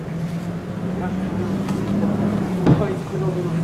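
Steady low hum of an idling truck engine, with a single sharp knock about three seconds in and faint men's voices.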